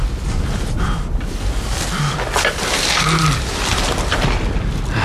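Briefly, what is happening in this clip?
A wounded man grunting and breathing heavily as he crawls over loose beach pebbles, with stones clicking and shifting under his hands.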